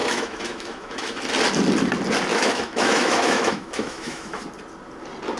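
Plastic piping bag rustling and crinkling as it is opened out and handled, in bursts, the loudest about one and a half and three seconds in.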